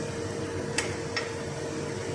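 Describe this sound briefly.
Egg and tomato cooking in a nonstick wok: a steady hiss over a constant hum. A spatula stirs the food.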